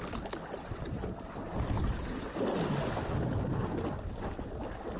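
Wind buffeting the microphone and sea water washing against a small boat, with a couple of sharp clicks about half a second in.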